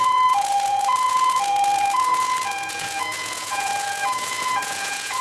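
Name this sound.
siren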